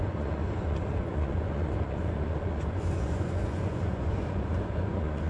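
Steady low rumble inside a car cabin, with a few faint clicks.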